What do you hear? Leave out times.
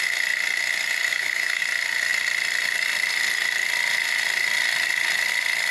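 Small gamma-type walking-beam Stirling engine running fast while driving its small generator, a steady high-pitched mechanical buzz that does not change.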